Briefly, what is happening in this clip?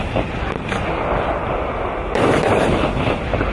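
A 350-gram, 21-shot King Bird 'Monster Truck' fireworks cake firing.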